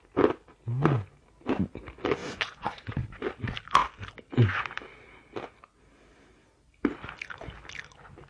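Close-miked crunching and chewing of Sukro flour-coated peanuts and pilus crackers mixed with leftover noodles, in many quick crunches with a quieter pause a little after the middle.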